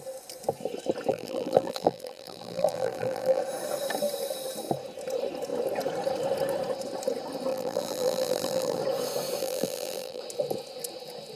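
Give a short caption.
A scuba diver breathing underwater through a regulator.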